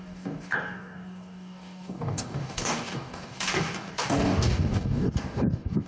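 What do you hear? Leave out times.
Şahveli KSM-180 kebab skewering machine at work: a steady low hum with a few sharp clicks as metal skewers are handled.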